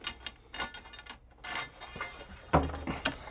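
Steel gas pipe clinking and knocking against galvanized pipe hangers and threaded rod as it is lifted and seated under the joists, with a short scrape about one and a half seconds in and a heavier thud about two and a half seconds in.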